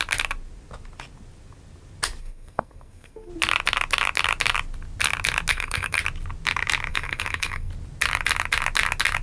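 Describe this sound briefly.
Fast typing in bursts on a CIY Gas67 mechanical keyboard with lubed AKKO Wine Red switches, PBT keycaps and foam and tempest mods. The keystrokes are soft and creamy with a little pop.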